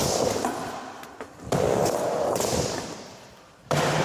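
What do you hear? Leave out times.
Skateboard being ridden over wooden ramps and concrete: wheels rolling.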